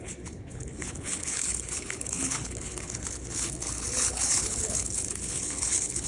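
Grey plastic-bag strips of a coiled basket crinkling and rustling as a needle is worked under a loop and the strand is pulled through.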